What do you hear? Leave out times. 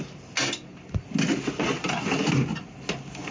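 Scattered sharp knocks and clunks of saw parts and tools being handled and set down, about half a dozen separate hits, over a low steady hum.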